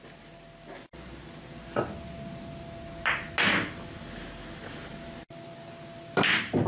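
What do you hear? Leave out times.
Pool balls clacking and a cue tip striking the cue ball.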